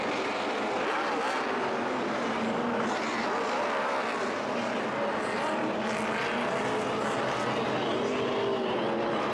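NASCAR stock cars racing on track, a loud continuous wall of V8 engine noise with no letup.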